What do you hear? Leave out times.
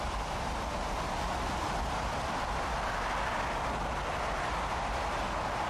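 Strong wind buffeting the microphone in a continuous low rumble.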